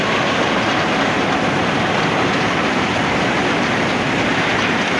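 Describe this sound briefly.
Cement mill tyre being ground in place by a motor-driven grinding machine: a loud, steady grinding noise.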